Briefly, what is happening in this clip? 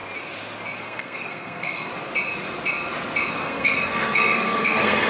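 Piedmont passenger train passing close by behind its diesel locomotive.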